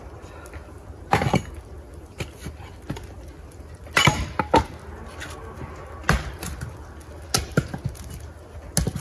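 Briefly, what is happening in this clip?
Axe splitting firewood.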